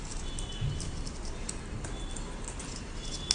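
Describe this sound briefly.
A rose-ringed parakeet nibbling and cracking a peanut shell with its beak: faint, scattered small clicks and crunches.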